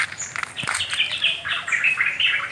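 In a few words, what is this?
bird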